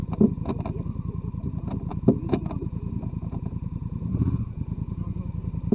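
Motorcycle engine idling with a rapid, even pulse, cut off suddenly near the end, with a few sharp clicks and knocks over it.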